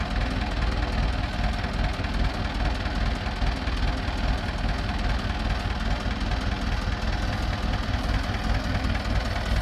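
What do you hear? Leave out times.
Ursus C-330 tractor's small two-cylinder diesel running steadily, a rapid even low chugging, while it powers a bale wrapper turning a round bale in film.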